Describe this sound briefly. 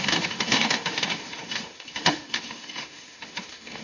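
An A.H. Patch Black Hawk corn sheller stripping ears of corn, an irregular clattering with short pauses between ears.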